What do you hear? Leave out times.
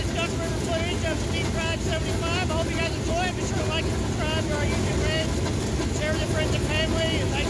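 Dirt super late model race car engines running at idle close by, a loud, dense, steady rumble, with a man's voice talking over it.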